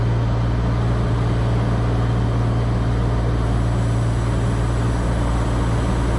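Cirrus SR20's single piston engine and propeller droning steadily, heard from inside the cockpit in flight.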